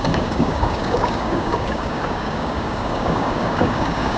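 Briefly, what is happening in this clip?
Wind buffeting the microphone and waves slapping against the hull of a small fishing boat at sea.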